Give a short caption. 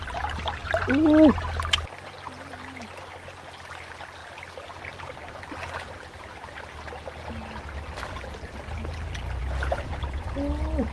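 Shallow stream water trickling over rocks, with small splashes and sharp knocks as hands search among the stones underwater.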